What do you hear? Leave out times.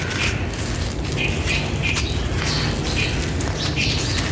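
Dry cement-and-charcoal cup crumbled by hand, its grit crackling and pouring as dust onto a powder pile.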